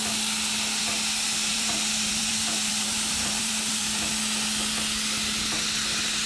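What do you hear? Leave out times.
DR class 50 steam locomotive blowing steam from its open cylinder drain cocks as it moves slowly: a loud, steady hiss over a low hum.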